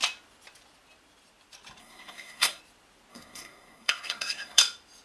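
Clicks and light clinks of a powder-coated aluminium heatsink cover and its plastic inlays being handled as the coloured inlay is changed. There is a sharp click about a quarter second in and another near the middle, then a quick run of ringing clinks about four seconds in.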